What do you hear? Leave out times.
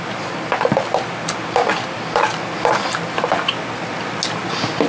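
A person chewing a mouthful of rehydrated freeze-dried granola with blueberries and milk.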